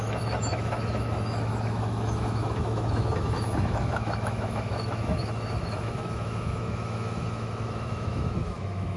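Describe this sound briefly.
Wirtgen W1200F cold planer's diesel engine running steadily as the machine drives on its crawler tracks.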